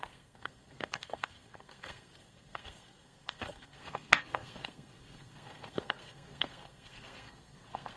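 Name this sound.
hand blender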